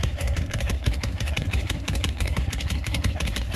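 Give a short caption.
Motorcycle engine starting.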